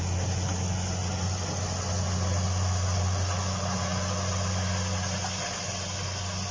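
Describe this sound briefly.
Engine of a red corn harvesting machine running steadily.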